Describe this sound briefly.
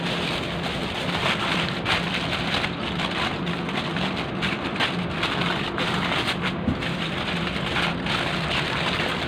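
Aluminium foil being folded, crumpled and pressed around a round cake pan: a continuous dense crinkling and crackling.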